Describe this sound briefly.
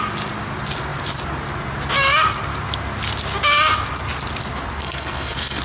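Hens clucking while they forage.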